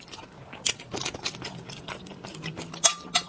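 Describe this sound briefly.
Close-miked eating sounds: a person chewing and lip-smacking on soft spicy braised fish. There is a steady run of short wet clicks and smacks, with a few louder ones.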